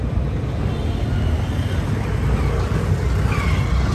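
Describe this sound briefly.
Busy street ambience: a steady rumble of traffic and people's voices, with short high-pitched vehicle horn beeps several times.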